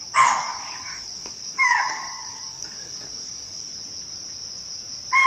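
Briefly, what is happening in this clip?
Steady high-pitched chirring of crickets or other insects.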